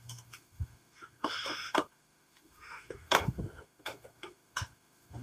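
Sporadic light clicks and knocks of plastic toys being handled, a second or so apart, with a brief rustle about one and a half seconds in.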